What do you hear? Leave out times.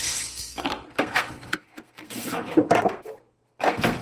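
A quick run of short rustles, swishes and small clattering knocks as the cardboard box and packaging of a Lupine Piko R bike light are flipped open and the light's parts are set down on a wooden table.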